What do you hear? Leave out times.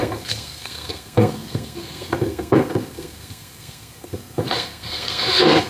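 Metal housing of a Milwaukee 4094 drill motor handled as its gearbox case is worked apart by hand: scattered light knocks and clicks.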